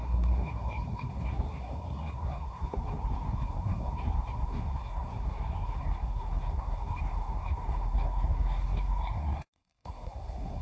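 Birds calling outdoors: a run of short, repeated high notes with goose-like honking, over a steady low rumble. The sound cuts out for a moment near the end.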